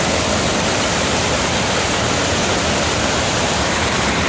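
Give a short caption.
Waterfall rushing steadily.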